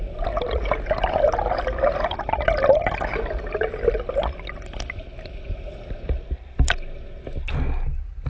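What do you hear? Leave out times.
Water splashing and sloshing from a swimmer's freestyle arm strokes and kicks, picked up at water level in a pool, with a steady hum underneath.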